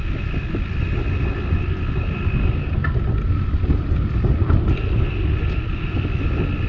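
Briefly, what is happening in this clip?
Wind on the microphone and tyre rumble from a bicycle rolling along a concrete path.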